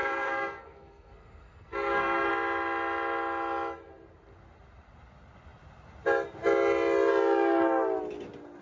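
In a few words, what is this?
train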